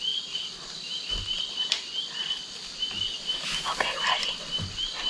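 A steady run of short, high chirps from a small animal, two or three a second, with faint whispering about three and a half seconds in and a faint click about one and a half seconds in.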